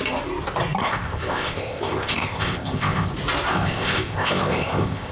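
Domestic sow grunting in a farrowing crate, with a few short, irregular sharper sounds over a steady low hum from the pig barn.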